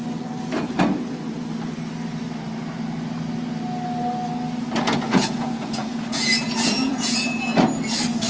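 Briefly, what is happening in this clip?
Volvo excavator's engine running steadily under load, with a whine that swells and fades as the arm works, while its trenching bucket scrapes and knocks against soil and stones in the trench.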